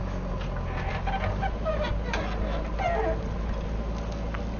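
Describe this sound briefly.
JCB 3DX backhoe loader's diesel engine running steadily under load as the backhoe arm swings and digs.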